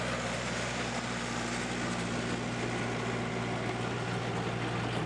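Farm tractor engines running steadily: a green John Deere tractor pulls the weight sled away down the dirt track, with another tractor running close by. Part of the engine sound fades about four seconds in as the puller draws away.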